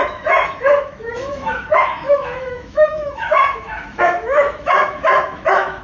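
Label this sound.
dog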